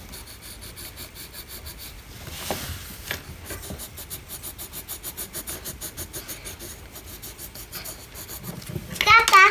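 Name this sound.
pencil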